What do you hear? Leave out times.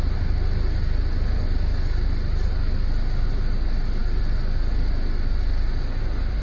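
A double-decker bus running, heard from inside on the upper deck.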